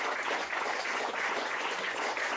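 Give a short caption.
Audience applauding steadily.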